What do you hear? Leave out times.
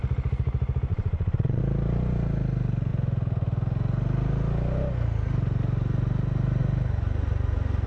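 Motorcycle engine running under way.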